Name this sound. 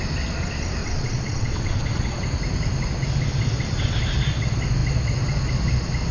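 insects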